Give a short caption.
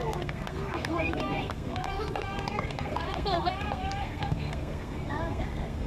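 Scattered distant voices of youth soccer players and sideline spectators calling across an open field, none close enough to make out, over a steady low rumble, with a number of short, sharp taps mixed in.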